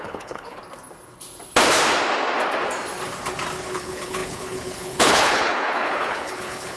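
Two gunshots in an indoor pistol range, about one and a half and five seconds in, each ringing on for a few seconds off the range walls. Between them a faint steady hum from the motorised target carrier running a paper target downrange.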